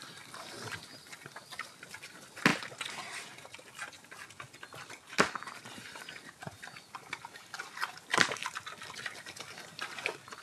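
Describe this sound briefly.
Pigs rooting in rocky ground.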